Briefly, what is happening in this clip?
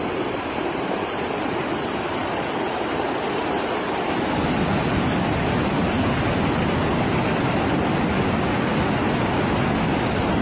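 Muddy flash-flood water rushing steadily.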